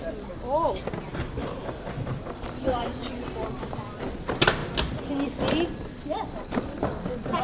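Indistinct voices and chatter, with two sharp knocks close together about halfway through.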